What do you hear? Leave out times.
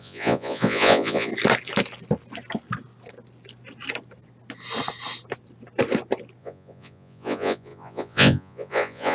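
A trading card box being unpacked and its shiny wrapped packs handled and torn open: irregular crinkling and tearing of the pack wrappers, with a few sharp taps.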